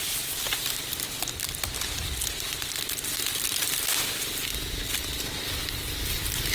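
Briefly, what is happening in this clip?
Grass and vegetation rustling and crackling as it is cut and handled, with many sharp snaps and clicks of stalks scattered through.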